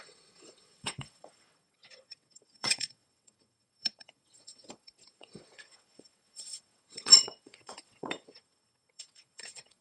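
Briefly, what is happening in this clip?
Hands handling and working small parts: scattered clicks, taps and short scrapes.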